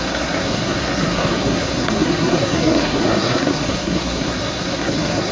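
Steady low rumble and hiss of hurricane wind, with a couple of faint clicks about two and three and a half seconds in.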